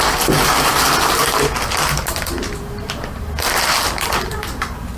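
Clear plastic packaging crinkling and rustling as a plush toy in its bag is handled and pulled from a cardboard box, with a sharp knock about half a second in. The crinkling comes in two spells, a long one at the start and a shorter one around four seconds in.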